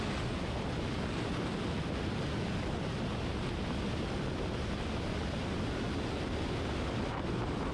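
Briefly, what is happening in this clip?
Wind rushing over an action camera's microphone on a motorcycle at road speed, a steady loud rumble with the bike's running and tyre noise buried in it. A few short bumps of noise stand out over the rumble.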